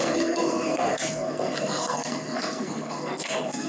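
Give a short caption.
People chewing food, with irregular sharp clicks and smacks from their mouths.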